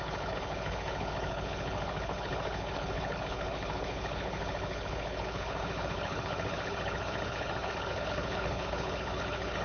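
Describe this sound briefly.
Electric sewing machine running at a steady fast speed, stitching the coils of a fabric-strip jelly roll rug.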